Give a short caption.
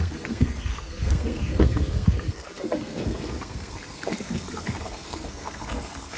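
Kayak being paddled: paddle blades dipping and water splashing and lapping against the plastic hull.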